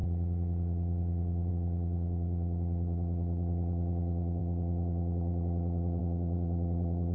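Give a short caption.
2017 Ford Mustang GT's 5.0-litre Coyote V8 with a Magnaflow exhaust, cold-started.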